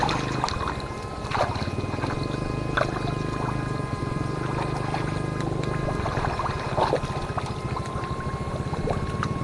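Electric fish-shocker buzzing steadily while its ring electrode is held in the water: a fast pulsing hum with several thin high whining tones over it. A few faint splashes come now and then.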